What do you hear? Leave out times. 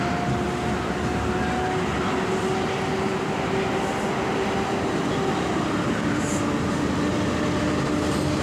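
NJ Transit push-pull commuter train of Bombardier MultiLevel bi-level coaches rumbling along the rails.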